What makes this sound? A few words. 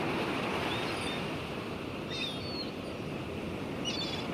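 waves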